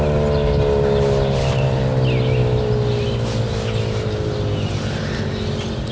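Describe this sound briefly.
Federal Signal 2001-130 rotating outdoor warning siren winding down after its test run, its rotor coasting to a stop.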